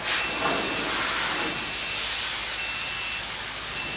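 Steady airy hiss of a compressed-air paint spray gun in a paint booth, with a faint high tone that comes and goes.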